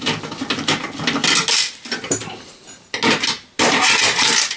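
Phillips screwdriver backing a motherboard screw out of a Dell OptiPlex 960's steel chassis: scraping and small metal clinks in a few short clusters, the busiest near the end.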